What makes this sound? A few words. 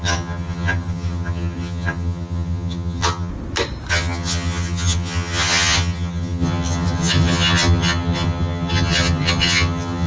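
torque wrench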